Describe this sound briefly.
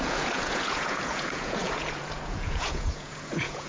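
Shallow seawater sloshing and splashing around wading feet, with wind buffeting the microphone.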